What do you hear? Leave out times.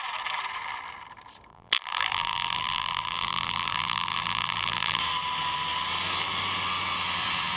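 Gaui 330X quadcopter's electric motors and propellers running, heard from the onboard camera as a steady hum with a wavering whine.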